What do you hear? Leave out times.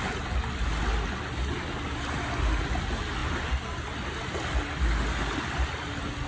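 Wind rumbling and buffeting on the microphone over a steady outdoor rush of air.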